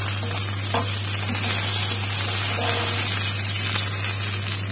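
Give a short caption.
Breaded chicken strips sizzling as they shallow-fry in hot oil in a pan.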